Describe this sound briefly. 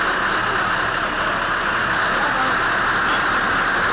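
Diesel engine of a Scania crane truck running steadily while it lowers a load.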